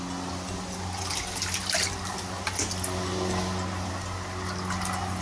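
Water splashing and dripping in a bait bucket as hands scoop live smelt out of it, with a few small splashes, the clearest about two and three seconds in, over a steady low hum.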